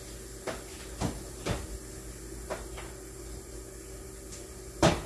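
A few light knocks of a cooking utensil against a stockpot as the soup is checked, spaced a second or so apart, with the loudest pair near the end.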